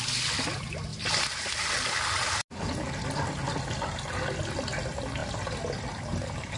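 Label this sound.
running water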